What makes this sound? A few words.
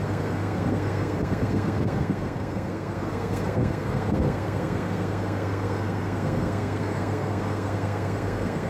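wind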